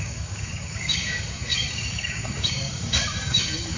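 Outdoor ambience: a steady low rumble and a thin high steady whine, with short high-pitched chirping calls about five times.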